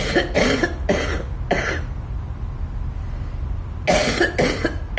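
A woman coughing into her hand after choking on something: four coughs in quick succession, a pause of about two seconds, then three more.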